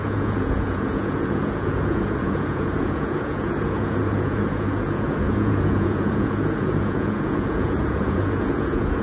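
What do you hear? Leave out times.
Steady low hum and hiss of background noise, even throughout.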